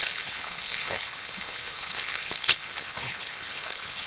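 Whole small crabs sizzling in a hot wok over a wood fire, a steady hiss, with two sharp pops about two and a half seconds apart.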